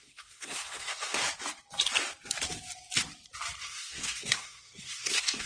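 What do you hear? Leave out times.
Soft rustling and small scratchy clicks of hands opening a small black pouch and drawing out a lavalier microphone and its coiled cable.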